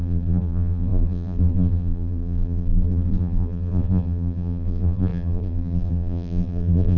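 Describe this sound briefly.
JR 183 series electric limited express train running at speed, heard from inside the passenger car: a steady low rumble of wheels on rails with scattered sharp clicks.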